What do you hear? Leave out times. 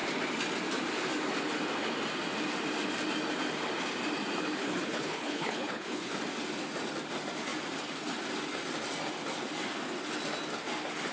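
A long freight train of loaded ballast hopper wagons and open box wagons rolling past close by. A continuous loud rumble and rattle of wheels on rail, with a steady tone running underneath.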